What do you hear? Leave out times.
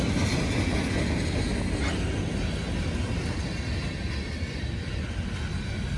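Freight cars rolling past: a steady low rumble of steel wheels on rail.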